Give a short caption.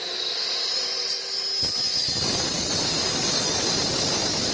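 Slab cutter with a diamond blade cutting concrete: a loud, harsh, steady grinding noise.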